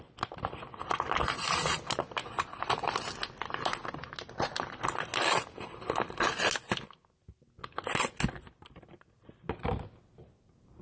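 Clear plastic lure packet crinkling and tearing as a swim jig is worked out of it: a dense crackle for about seven and a half seconds, then a couple of short rustles.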